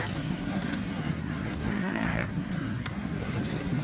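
Motorcycle engine idling steadily, with a person's voice briefly over it.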